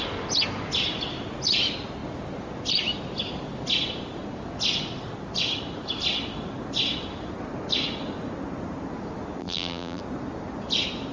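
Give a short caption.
Sparrows chirping.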